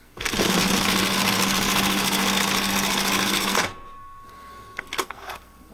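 Singer 111W101 industrial sewing machine, driven by a servo motor set to 1000 RPM, stitching through webbing at a fast, even rate. It starts about half a second in, runs for about three and a half seconds and then stops, leaving a faint hum.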